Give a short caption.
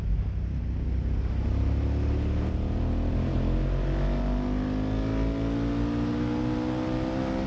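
Ducati engine of a classic racing sidecar outfit under hard acceleration, heard onboard over heavy wind rush.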